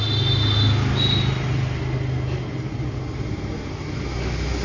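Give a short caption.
Low, steady rumble of a motor in the background.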